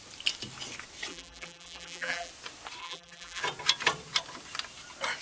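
Irwin Quick-Grip one-handed bar clamps being tightened onto angle iron: an irregular run of clicks and light metal taps as the trigger is squeezed and the clamp jaws and bar shift against the steel.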